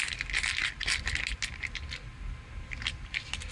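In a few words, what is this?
plastic bag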